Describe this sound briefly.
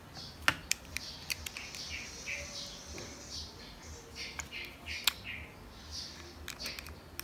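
Small birds chirping in quick clusters of short, high notes, with a few sharp clicks from the watch and its woven band being handled.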